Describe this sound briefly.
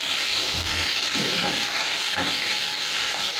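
Sliced onions and garlic cloves sizzling steadily in hot oil in a metal wok as more onion pieces are dropped in, with scattered light clicks of pieces landing in the pan.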